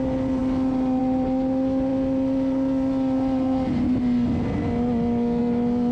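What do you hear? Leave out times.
Suzuki GSX-R600 inline-four engine running steadily at cruising speed under wind noise.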